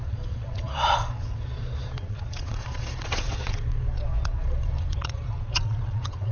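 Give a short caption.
Clear plastic food bags crinkling and rustling as a hand picks food out of them, with chewing and scattered sharp clicks.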